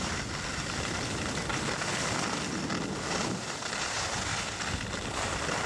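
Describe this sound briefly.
Wind rushing over the microphone of a camera carried by a skier on a downhill run, mixed with skis scraping and hissing over the snow.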